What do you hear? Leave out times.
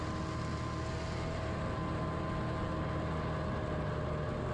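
1978 John Deere Liquifire snowmobile's liquid-cooled two-stroke engine running at a steady cruise.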